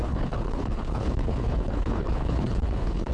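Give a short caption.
Motorcycle riding at road speed, its engine running under heavy wind rush on the helmet microphone.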